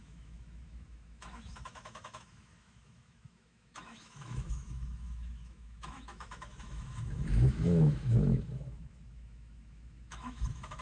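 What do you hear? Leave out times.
A 1996 Suzuki Every van's small three-cylinder engine is cranked by its starter in repeated short bursts.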